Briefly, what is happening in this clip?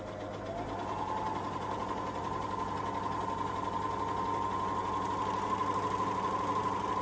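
Juki MO-2500 overlocker (serger) running a test seam, stitching and trimming the edge of a fabric scrap.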